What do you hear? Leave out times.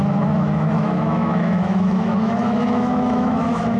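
Engines of several folkrace cars racing together, their notes repeatedly rising and falling as the drivers rev and change gear.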